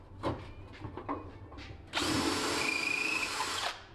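A few light knocks, then a cordless drill runs at speed for just under two seconds, about halfway in, boring a hole in the wall panel with a steady high whine.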